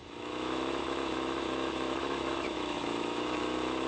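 Yamaha 20 HP two-stroke outboard motor starting and settling into a steady idle, its ignition timing at about 4 to 5 degrees after top dead centre.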